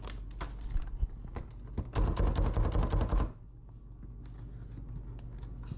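Pecans being chopped in a hand-pressed plunger food chopper: a burst of rapid clattering strikes, about a second and a half long, starting a little after one and a half seconds in. Before it, a plastic bag crinkling and scattered clicks.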